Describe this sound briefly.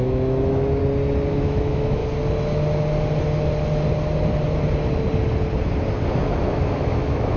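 Kawasaki GTR1400's 1352 cc inline-four engine heard from on board, running under light throttle through bends over steady wind and road noise.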